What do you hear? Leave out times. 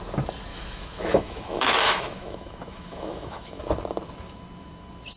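A cardboard trading-card hobby box being opened and its foil-wrapped card packs handled, crinkling and rustling in irregular bursts with sharp clicks between.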